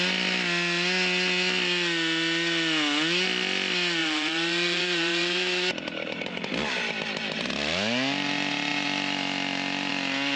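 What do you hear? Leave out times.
Large Stihl Magnum two-stroke chainsaw cutting through a big catalpa log at full throttle, its engine pitch sagging and recovering as the chain bites.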